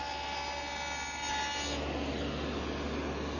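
Table saw with a stacked dado set cutting a rabbet in a plywood frame piece: a high whine of many tones over the motor's steady hum for about two seconds, after which the sound drops to a steadier, lower running sound.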